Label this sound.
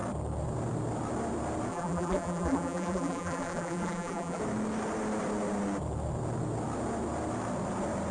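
aircraft engine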